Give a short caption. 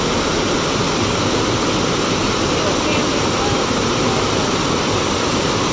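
River water running steadily, a continuous even wash of water noise.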